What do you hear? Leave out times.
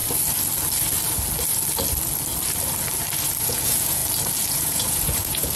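Chopped garlic and ginger sizzling in hot oil in a wok while a spatula stirs them.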